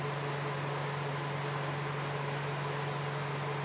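Cryolipolysis slimming machine running with its handle's vacuum suction on at 60 kPa: a steady hum with a strong low tone and an even hiss.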